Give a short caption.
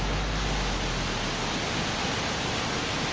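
Waterfall and river water rushing over and between rock boulders: a steady, loud rushing noise.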